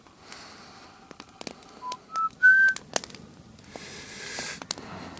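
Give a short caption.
Small saw blade of a multitool cutting through a green branch in runs of quick strokes, with scraping and several sharp clicks and knocks in between.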